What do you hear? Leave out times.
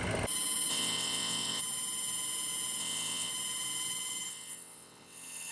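Metal lathe turning a large steel part, the carbide tool cutting with a steady, high-pitched ringing squeal over the machine's running.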